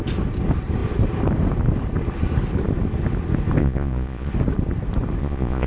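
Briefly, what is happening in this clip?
Wind buffeting the microphone: a loud, rough, continuous rumble with no break.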